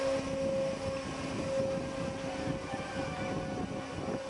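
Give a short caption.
Balloon-race amusement ride in motion: the ride's machinery running with a steady hum over a rough rushing rumble, with faint voices mixed in.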